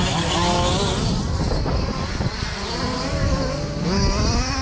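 Radio-controlled short-course racing trucks running on an off-road track, their motors whining and repeatedly rising and falling in pitch as they accelerate and back off. Wind rumbles on the microphone underneath.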